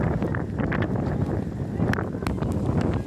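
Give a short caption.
Wind buffeting the microphone, a loud, steady low rumble, with scattered indistinct voices and short knocks over it.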